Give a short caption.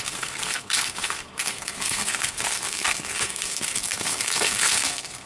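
Clear plastic shrink-wrap being slit with a small blade and peeled off a cardboard package: a long run of irregular crinkling and tearing of the film, with many small sharp crackles.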